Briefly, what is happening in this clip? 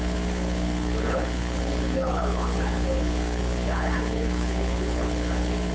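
Steady electrical mains hum with a stack of overtones, with faint, scattered wavering sounds above it.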